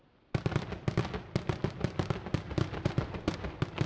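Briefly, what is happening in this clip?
Aerial firework shells bursting.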